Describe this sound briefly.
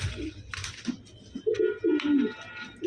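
Domestic pigeons cooing repeatedly, low and throaty, with a few short noise bursts among the coos.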